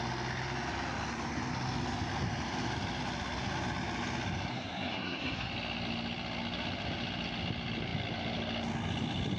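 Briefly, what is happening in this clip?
Tractor diesel engines of a Belarus and a Massey Ferguson 385 running under load as they pull together.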